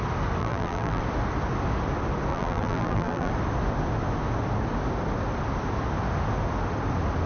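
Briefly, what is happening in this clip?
Steady rumble of road traffic crossing the highway bridge directly overhead.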